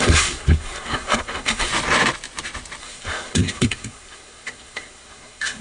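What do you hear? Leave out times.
Staple gun firing again and again, sharp clacks as staples are driven to fix birch-bark sheets to a ceiling.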